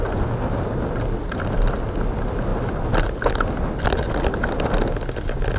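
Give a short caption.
Steady wind and tyre rumble picked up by a camera on a moving bicycle on a paved cycle path.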